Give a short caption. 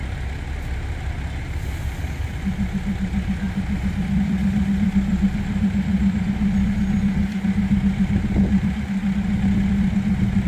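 Diesel railway engines running steadily with a low rumble.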